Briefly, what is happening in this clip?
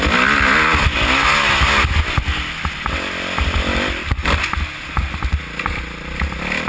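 Dirt bike engine revving up and down repeatedly as the bike accelerates and slows on a dirt track, heard from a helmet-mounted camera with heavy wind rumble on the microphone.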